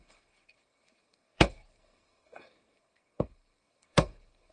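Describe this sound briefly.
Split firewood logs knocking and clunking against each other as they are pulled from a woodpile and gathered in the arms.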